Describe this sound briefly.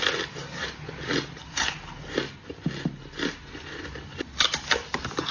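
Cone-shaped ice cubes being bitten and chewed close to the microphone: a continuous run of sharp, irregular crunches and cracks.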